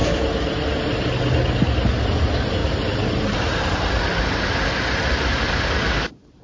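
Steady low outdoor rumble with no clear tones, ending abruptly near the end.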